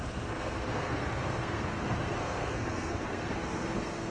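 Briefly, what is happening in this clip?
Airliner engines running.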